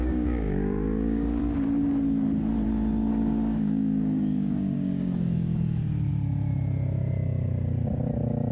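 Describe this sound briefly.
Kawasaki Ninja 400's parallel-twin engine heard from on board at speed. Its pitch climbs and falls again and again as the throttle is opened and rolled off through the corners, with several quick drops in pitch.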